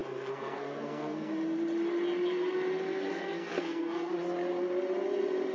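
Race car engine accelerating hard, its pitch climbing steadily and growing louder. About three and a half seconds in it dips once at an upshift, then climbs again.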